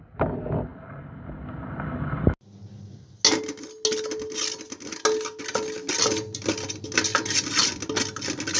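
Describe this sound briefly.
Steel kitchen vessels clinking and knocking as they are handled.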